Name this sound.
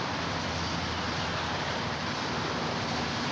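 traffic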